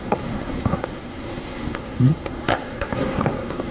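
Scattered light clicks and taps of instruments being handled over a faint room background, with a brief low hum from a voice about two seconds in.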